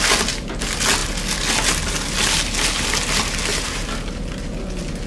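Plastic bubble wrap crinkling as it is pulled open and unwrapped by hand, with irregular crackles.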